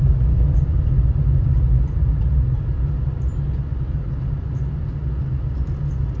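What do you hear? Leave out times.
Car driving on a city road, heard from inside the cabin: a steady low rumble of road and engine noise.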